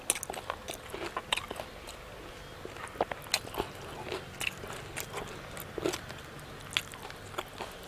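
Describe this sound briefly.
Close-miked chewing and crunching of crisp fried food (fried fish and pakoda), with irregular sharp crunches throughout and the soft squish of fingers mixing watery rice.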